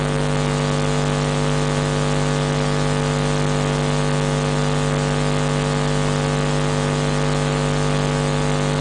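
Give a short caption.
A steady low hum made of several fixed tones, unchanging in pitch and level, over a faint even hiss.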